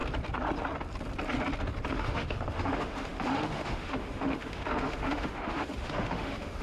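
Mountain bike descending a rough dirt singletrack: wind rumbling on the camera microphone, with tyres crunching and rattling over loose dirt and stones.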